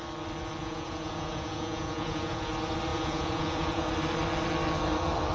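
Autel EVO II quadcopter drone hovering on new propellers: the steady, many-toned hum of its four motors and rotors, slowly getting louder.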